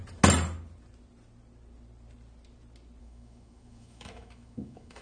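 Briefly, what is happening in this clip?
An HP laptop set down flat on a table.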